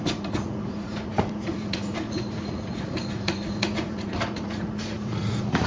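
Scattered light clicks and taps of hands handling a rifle stock and its Kydex cheek piece with adjustment knobs, over a steady low hum.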